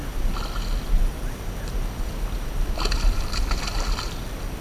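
Water splashing as a hooked smallmouth bass thrashes at the surface beside the boat, strongest about three seconds in, over a low steady rumble.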